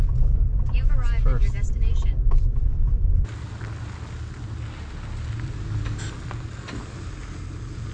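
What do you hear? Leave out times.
Vehicle engine droning under load on an uphill climb, heard from inside the cab over steady road rumble.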